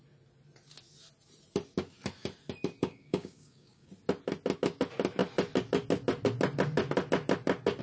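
Plastic toner cartridge knocked repeatedly against a wooden tabletop to settle freshly poured toner. First comes a handful of separate knocks, then a fast, even run of about nine knocks a second that stops just before the end.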